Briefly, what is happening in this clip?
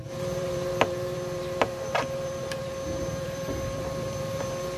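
Hammer tapping on a metal pin at an angle grinder's gear head.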